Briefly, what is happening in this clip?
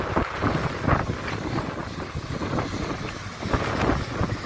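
Fast mountain stream rushing over rock ledges in a small waterfall, a steady roar of water.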